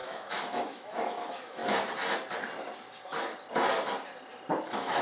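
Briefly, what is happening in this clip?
Irregular scraping, rubbing and knocking of the stab post tube being worked back and forth in its hole in the fiberglass fuselage during a test fit.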